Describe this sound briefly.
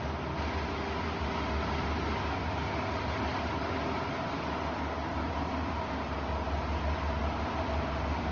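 Kawasaki Heavy Industries / CRRC Qingdao Sifang CT251 metro train running, heard inside the passenger car.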